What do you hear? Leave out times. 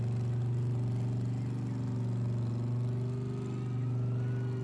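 Big lifted mud trucks' engines held at high revs under full load, a loud steady drone at one pitch, as the two trucks pull against each other.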